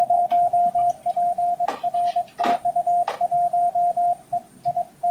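Morse code (CW) tone of about 700 Hz from a Yaesu FT-991A transceiver, keyed on and off in dots and dashes through a Field Day contact exchange: call sign, TU, class 1E and section. Three sharp clicks break in around the middle, the second the loudest.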